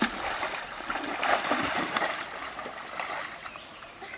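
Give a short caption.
A person splashing through shallow stream water among rocks, groping for fish by hand.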